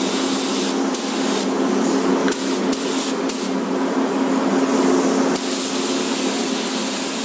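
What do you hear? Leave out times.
Compressed-air paint spray gun hissing steadily while spraying paint, over a constant low hum typical of a paint booth's ventilation fan.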